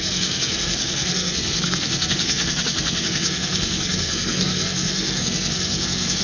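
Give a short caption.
AutoGyro MTOsport autogyro's engine and pusher propeller running steadily in flight, heard from the open cockpit with loud wind noise rushing over the microphone.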